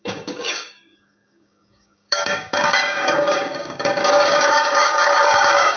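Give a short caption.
Steel pots and utensils being handled.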